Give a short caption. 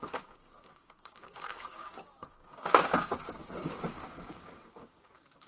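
Cardboard box of Panini Phoenix football cards being torn open and unpacked: a few sharp ripping and crinkling noises.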